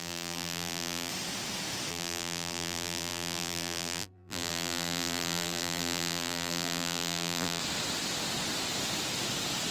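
Dunhinda Falls, a 64-metre waterfall plunging into a pool, making a steady rush of falling water. The sound cuts out for a moment a little before halfway, and there is one short click about two-thirds of the way through.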